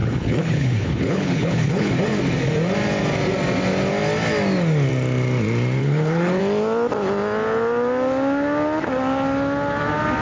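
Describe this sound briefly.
Superbike engine revving hard in long rising and falling sweeps.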